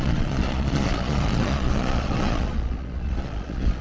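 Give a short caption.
CSX autorack freight train rolling past.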